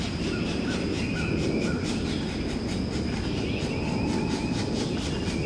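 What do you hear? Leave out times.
A steady high-pitched insect drone.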